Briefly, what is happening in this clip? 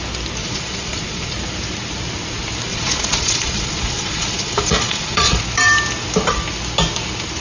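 A metal slotted turner scraping and clinking against a stainless steel frying pan while stirring sliced onion and green chilli frying in oil, over a steady sizzle. Each tap leaves a brief metallic ring.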